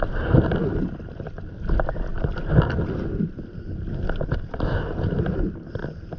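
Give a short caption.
Stand-up paddleboard being paddled on calm sea.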